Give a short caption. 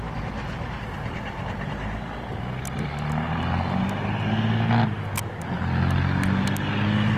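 Diesel semi truck accelerating hard down a drag strip. The engine's pitch climbs and drops back with each of a string of gear shifts, and it grows louder as the truck passes.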